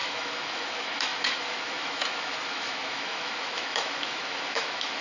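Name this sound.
handled parts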